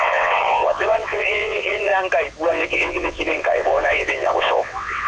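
Speech heard over a telephone line: a thin, narrow-sounding voice, after about a second of line hiss at the start.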